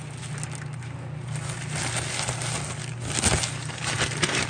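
Clear plastic bag crinkling as it is handled, starting about one and a half seconds in and loudest a little past the middle.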